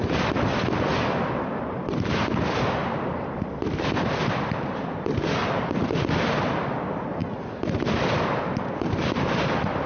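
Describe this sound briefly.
Consumer aerial firework cakes firing continuously.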